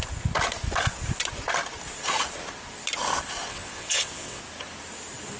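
Hard objects being handled: a run of sharp clicks and knocks, loudest about a second in, dying away after about four seconds to a faint background.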